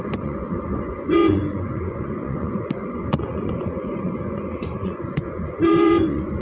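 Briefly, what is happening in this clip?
Steady road and engine noise of a car driving in town traffic, with two vehicle horn toots.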